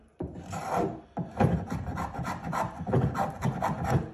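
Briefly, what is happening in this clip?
Spokeshave cutting a chamfer along the edge of a wooden seat, each push a short rasping stroke that takes off a shaving. The strokes come one after another in a quick, even rhythm.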